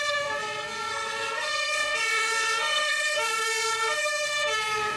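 German fire engine's two-tone siren (Martinshorn) sounding, alternating between a high and a low tone.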